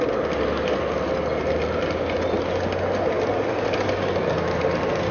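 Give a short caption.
O gauge model diesel passenger train running along the track: a steady hum of the locomotive's motors with the rumble of the wheels on the rails.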